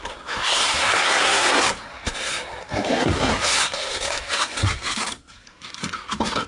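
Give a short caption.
Cardboard box, styrofoam packing insert and paper leaflet being handled during unboxing: irregular rustling, scraping and crinkling.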